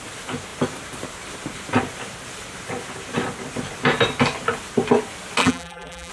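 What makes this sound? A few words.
metal parts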